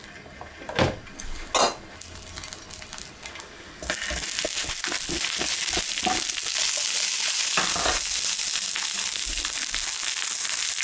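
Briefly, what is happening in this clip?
Vegetables frying in hot oil in a cast iron skillet: a steady high sizzle, with light clicks and taps as the pieces are moved. The first stretch is mostly scattered clicks.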